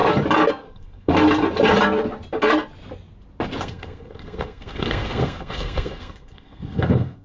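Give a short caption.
Junk being dug through by gloved hands.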